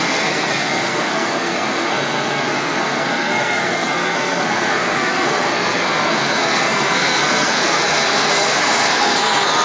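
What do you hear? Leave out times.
Industrial machinery running with a steady mechanical noise.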